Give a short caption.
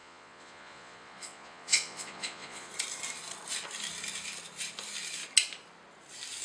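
Stainless-steel rotary grater cranked by hand.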